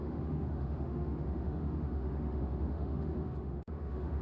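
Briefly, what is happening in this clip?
Steady low drone inside the cabin of a Swiss Airbus A340-300 airliner, engine and airflow noise with most of its weight in the deep bass.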